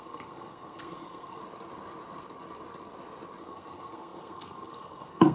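Steady low room hum with a faint click about half a second in, then a single short thump near the end.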